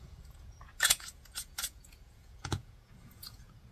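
A handful of faint clicks and taps from a resin fountain pen being handled, its cap taken off the back and the pen laid down on a mat. The clearest clicks come about a second in and just before three seconds in.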